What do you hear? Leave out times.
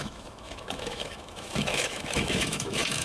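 A rusty metal charcoal chimney starter being set down on the grill grate: a run of rattles and scrapes of metal on metal.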